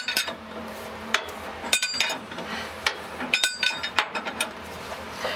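Steel wrenches clinking against one another and against metal, with a bright ringing tone, in three short bursts of rapid clinks spaced well apart and a few single clicks.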